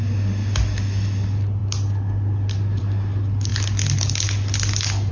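Plastic crinkling and rustling as a 3D printer's fan cable is pulled out through its black cable sleeve. There are a few light clicks early on, then a burst of crackling about three and a half to four and a half seconds in, over a steady low hum.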